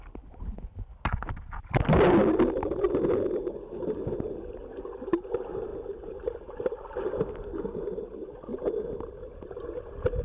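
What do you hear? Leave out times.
Swimming-pool water splashing and sloshing around a camera held at the surface.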